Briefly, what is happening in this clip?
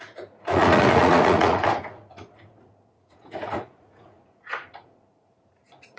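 Usha Janome electric sewing machine stitching a sleeve seam in three runs.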